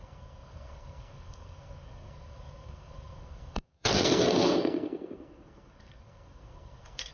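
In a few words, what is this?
revolver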